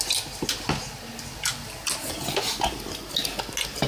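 Clear plastic slime container being twisted and squeezed by hand to get the slime out, giving a string of irregular plastic clicks and crackles.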